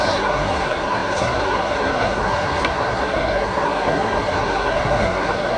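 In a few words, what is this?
water pump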